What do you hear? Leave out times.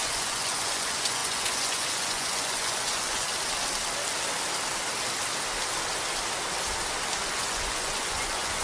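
Steady rain falling, a dense, even hiss of drops that hardly changes in loudness.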